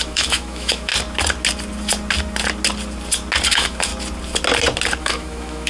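A deck of tarot cards being shuffled by hand: a quick run of soft card clicks and flicks that stops about five seconds in, with a card set down on the cloth table near the end.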